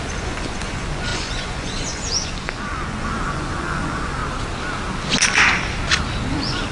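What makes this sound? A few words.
golf club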